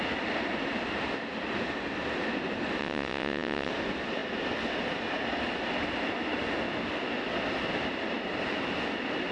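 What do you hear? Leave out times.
Long freight train of open coal wagons rolling past.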